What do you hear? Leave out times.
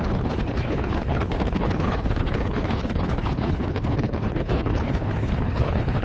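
Wind buffeting the microphone over a motorcycle engine running steadily at highway speed.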